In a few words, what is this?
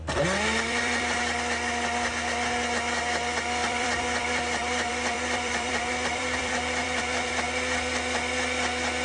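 blender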